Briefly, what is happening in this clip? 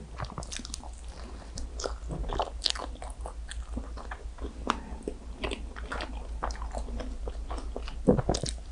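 Close-miked biting and chewing of a pastry: wet mouth sounds packed with many small irregular crisp clicks and crunches.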